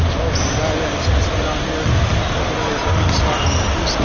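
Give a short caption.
Basketballs bouncing on a gym floor in repeated low thuds with sharp impact clicks and a couple of short high squeaks, under a man's speech.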